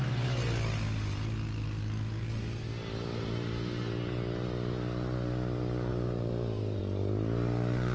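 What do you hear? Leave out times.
Small youth racing ATV engines running hard.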